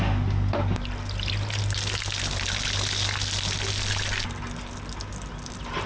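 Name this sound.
pouring liquid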